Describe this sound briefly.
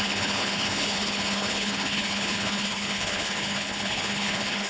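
Mung bean peeling machine running steadily: a constant motor hum with the hiss of beans moving across its vibrating mesh sieve screens.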